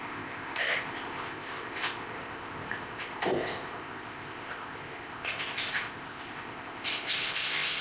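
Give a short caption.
Paint spray gun hissing in short bursts.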